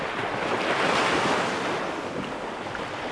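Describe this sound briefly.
Small bay waves breaking and washing up onto a sandy shore.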